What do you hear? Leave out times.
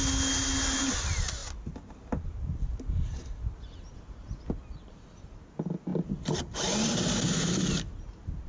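Cordless drill-driver unscrewing fasteners from a caravan's wheel-arch trim.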